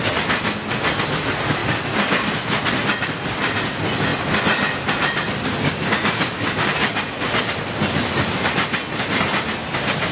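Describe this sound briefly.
Railroad cars rolling past, their wheels clacking steadily and continuously over the rail joints.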